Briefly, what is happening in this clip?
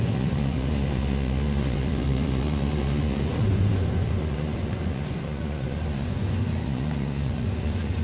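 Cabin noise inside a moving road vehicle: a steady low engine and road rumble.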